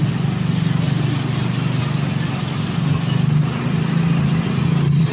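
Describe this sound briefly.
Street traffic.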